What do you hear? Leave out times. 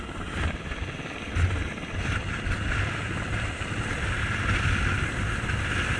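Hovering rescue helicopter heard from directly beneath on the winch line: steady rotor and engine noise, with the rotor downwash buffeting the microphone in uneven low gusts.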